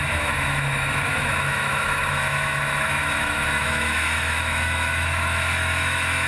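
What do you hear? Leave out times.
Stock race car engine heard from inside the cockpit at racing speed.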